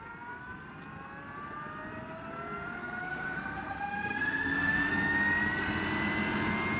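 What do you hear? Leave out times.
Scale model Boeing Vertol CH-113 Labrador twin-rotor helicopter, driven by a single Kontronik electric motor, spooling up on the ground.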